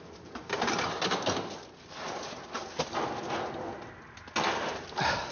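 Galvanized steel wire mesh screen being pulled down from wooden soffit framing: irregular bursts of scraping and rattling, the loudest about four and a half seconds in.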